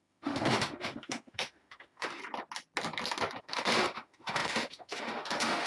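Dry cat food and its bag being handled: irregular rattling and rustling of kibble, with a longer continuous rush of pouring near the end.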